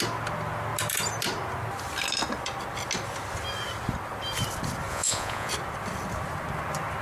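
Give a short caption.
Scattered metal clicks and scrapes as a pry bar works a rusted wheel cylinder loose on a rear drum-brake backing plate.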